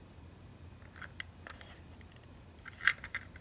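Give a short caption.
A hard plastic toy train car being handled and turned over in the hands.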